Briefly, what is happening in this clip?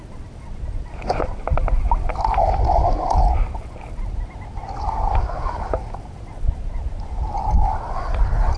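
Spinning reel being cranked in short bursts while a hooked fish pulls the rod into a bend.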